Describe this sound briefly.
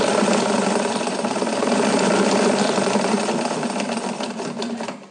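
Early-1950s Necchi BU Nova sewing machine running fast, stitching a tight zigzag through medium-heavy fabric.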